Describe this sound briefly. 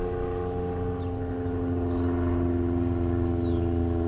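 A steady engine drone with a strong low hum, its pitch drifting slowly up and down, with birds chirping above it now and then.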